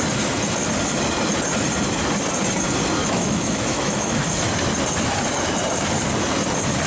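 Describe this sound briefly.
Freight train wagons rolling past close by: a steady loud rumble and clatter of steel wheels on the rails, with scattered clicks and a thin high whine above it.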